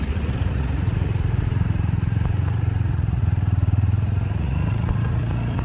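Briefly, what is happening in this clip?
Small motorcycle engine running with a steady low hum as it rides slowly.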